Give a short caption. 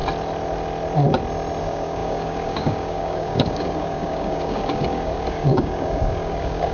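Fishing boat's inboard engine running steadily at idle.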